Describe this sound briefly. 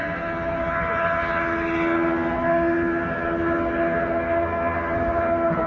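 Car engine held at high revs through a long, tyre-smoking burnout.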